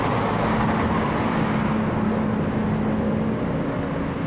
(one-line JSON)
{"title": "淡金公路, 新北市石門區德茂里 - In the bus station", "date": "2016-04-17 07:37:00", "description": "In the bus station, Traffic Sound\nZoom H2n MS+XY", "latitude": "25.28", "longitude": "121.52", "altitude": "18", "timezone": "Asia/Taipei"}